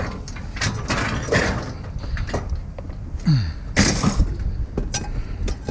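Scrap metal being handled and tossed, clanking and banging in a run of separate knocks, with a short falling squeal about three and a half seconds in, over a steady low rumble.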